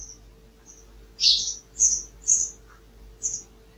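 Pen scratching on paper in short, high-pitched strokes about two a second, beginning about one and a half seconds in.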